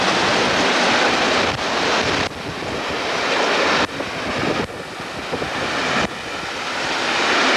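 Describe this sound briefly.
Heavy wind buffeting on the camcorder microphone, coming in gusts that start and stop abruptly. Beneath it is the steady running noise of a Class 50 diesel locomotive hauling coaches past and away.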